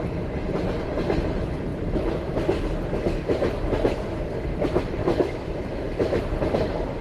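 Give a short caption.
Wheels of a passenger railway carriage clattering over the rail joints at running speed, heard from inside a platzkart sleeping car. It is a steady rumble with frequent sharp clicks.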